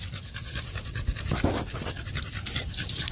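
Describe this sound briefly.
A dog panting in quick, short breaths after long exertion.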